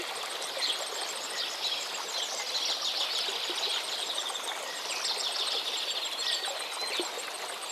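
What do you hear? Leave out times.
Outdoor bird ambience: birds chirping and trilling continuously over a steady hiss like flowing water.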